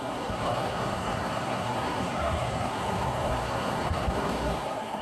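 Girnoor stick vacuum's 600 W motor switched on, spinning up with a rising whine, running steadily for about five seconds, then switched off and winding down near the end. For a vacuum the sound is kind of soft.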